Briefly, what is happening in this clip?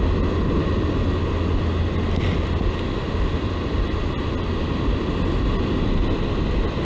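Small, low waves washing onto a calm beach: a steady soft rush.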